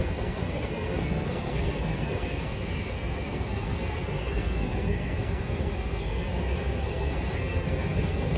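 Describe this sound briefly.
Freight train of covered grain hopper cars rolling past close by: a steady rumble of steel wheels on the rails with some clicking.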